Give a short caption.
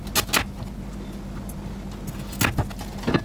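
A chef's knife chopping through Thai crispy pork belly (moo krob) onto a wooden cutting board.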